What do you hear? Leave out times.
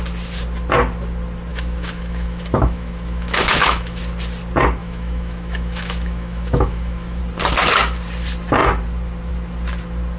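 A deck of tarot cards being shuffled by hand.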